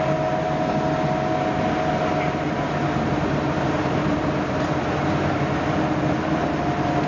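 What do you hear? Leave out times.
Army Duck (WWII DUKW amphibious vehicle) engine running steadily as the boat cruises on the river: a loud, even drone with a steady whine over it.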